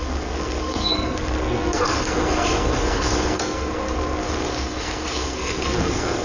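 Zucchini pancake batter sizzling in oil in a stainless steel frying pan, with a plastic spatula scraping under it and a few short scrapes and knocks against the pan in the middle.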